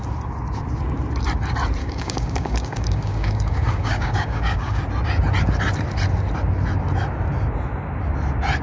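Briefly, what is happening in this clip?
French bulldog panting and making excited little vocal sounds as it rolls about on grass.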